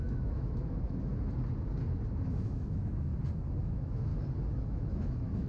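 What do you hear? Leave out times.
Dark-ride car rolling along its track: a steady, loud low rumble with rattling from the wheels and car.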